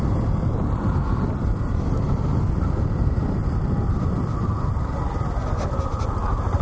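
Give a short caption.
Yamaha XTZ 150 motorcycle on the move.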